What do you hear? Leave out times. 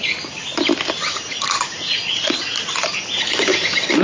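Crunching and chewing of crispy fried pork skin, a scatter of sharp crackly crunches.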